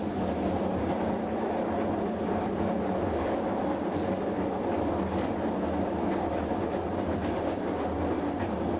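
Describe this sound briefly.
Passenger train running steadily along the track: a continuous rumble of wheels on rail, with a few clicks as the wheels cross rail joints.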